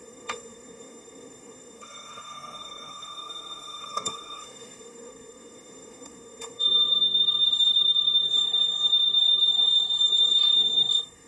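Eaton Evolution 850 UPS beeping steadily for about two and a half seconds as its power button is held to shut it down, with a couple of clicks; its low hum stops about six and a half seconds in. Right after, the Simplex 4004 fire alarm panel's trouble buzzer sounds one steady high-pitched tone for about four seconds, the loudest sound: the panel signalling trouble at the loss of power.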